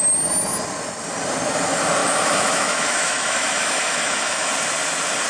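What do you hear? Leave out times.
Radio-controlled model jet's turbine engine whining as it spools up.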